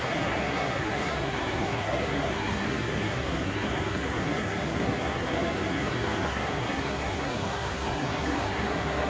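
Helicopter engine and rotor noise heard from inside the cabin in flight: a loud, steady drone with a deep rumble underneath.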